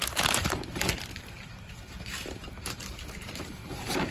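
Rustling and crinkling of a large plastic blind bag and its wrapped items as hands rummage inside, busiest in the first second, then a few light taps and crinkles.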